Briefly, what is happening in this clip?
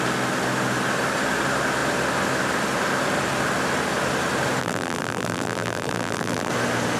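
2002 GMC Envoy's 4.2-litre inline-six idling steadily, its 4L60E transmission pump pushing old fluid and air out of the cooler-line tube into a drain pan during a fluid exchange.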